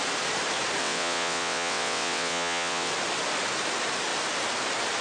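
Steady, loud rushing of an indoor pond's waterfall.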